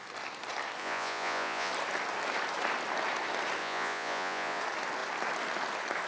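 Audience applauding, starting just after the beginning, building over about a second and then holding steady.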